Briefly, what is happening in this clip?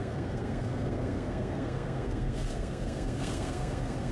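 Steady low road and wind noise inside a car's cabin while driving through a blizzard.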